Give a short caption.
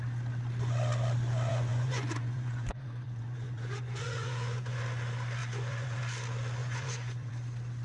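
Metal lathe running with a steady low hum while a twist drill held in the tailstock bores through a metal bracket in the four-jaw chuck. Scraping cutting noise rises over the hum in the later part.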